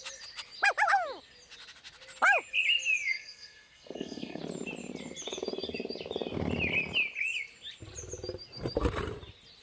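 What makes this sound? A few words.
horse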